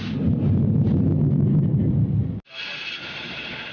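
A loud low rumble for about two and a half seconds, then a sudden cut to the steady hum of a belt-driven bench grinder running.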